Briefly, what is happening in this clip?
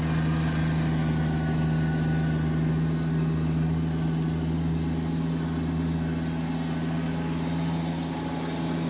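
Kubota BX1870 compact tractor's three-cylinder diesel engine running at a steady, even pitch while plowing snow.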